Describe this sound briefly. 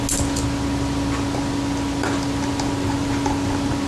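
Small metal clicks and taps from a Kodak Retina IIC folding camera being handled: a few scattered light clicks.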